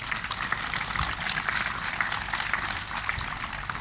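An audience applauding: many hands clapping in a steady, even patter.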